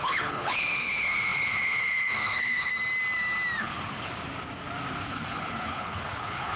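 A steam whistle blowing one long blast of about three seconds, its high pitch sagging slightly before it cuts off, over a steady rushing noise.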